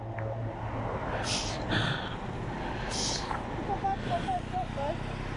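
Steady low hum of a motor vehicle engine running nearby on the street, with two short hissing bursts about one and a half and three seconds in and a faint distant voice near the end.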